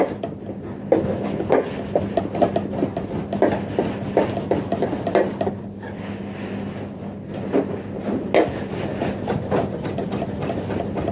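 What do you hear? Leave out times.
Knife chopping cooked lobster meat into tartare on a cutting board.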